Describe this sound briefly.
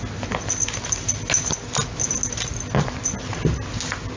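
A cat wrestling a feathered catnip toy on carpet: scattered soft thumps, scuffs and rustles as it rolls, kicks and bites.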